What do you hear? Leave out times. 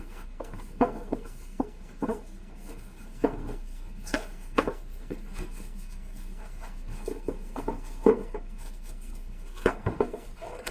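A damp scouring pad wiped and rubbed over a motorcycle helmet shell, with irregular soft knocks and scuffs as hands turn and grip the helmet.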